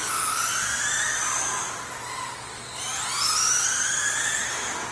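Electric radio-controlled race cars running on an indoor track: several high-pitched motor whines rising and falling in pitch as the cars accelerate and brake, dipping about two seconds in and climbing again soon after.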